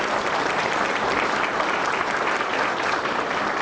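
Audience applauding, many hands clapping together at an even strength.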